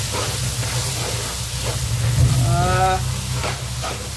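Noodles stir-frying in a non-stick wok: a steady sizzle with a spatula scraping and tossing them. About halfway through there is a short pitched, hum-like sound lasting about half a second.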